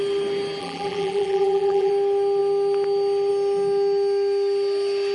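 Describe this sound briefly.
CNC router spindles running with a steady high whine while their end mills cut 3 mm aluminium profile.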